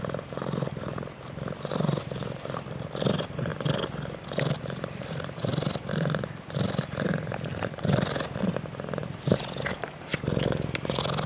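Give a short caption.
Hairless cat purring steadily while being stroked.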